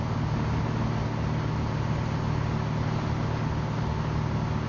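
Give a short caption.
Single-engine Piper Dakota's six-cylinder Lycoming O-540 engine and propeller heard inside the cabin in cruise flight: a loud, steady drone that does not change in pitch or level.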